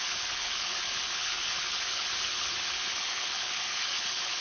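Strips of meat searing in oil in a hot wok: a steady frying sizzle.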